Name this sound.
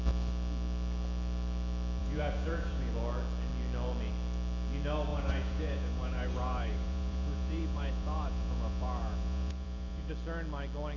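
mains hum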